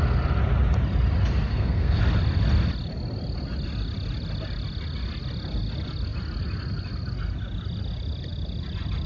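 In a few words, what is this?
freight train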